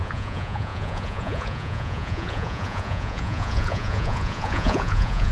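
Steady rush of flowing river water, an even low noise.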